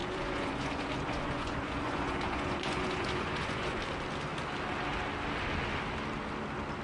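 Steady rainfall: an even hiss with scattered sharper drop hits.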